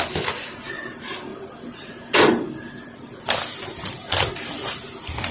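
Hinged metal front door of an electric stove-style heater swung shut with one sharp clack about two seconds in, with lighter clicks and knocks before and after it.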